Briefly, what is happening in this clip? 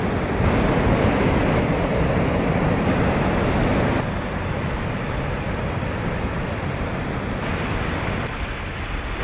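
Steady rushing of waterfalls and fast river water, a dense noise of falling water that jumps abruptly in loudness and tone several times as the shots change.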